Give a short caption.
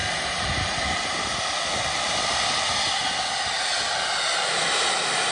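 Turbine-powered radio-controlled model jet flying repeated low passes.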